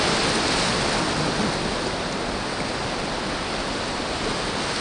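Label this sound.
ocean surf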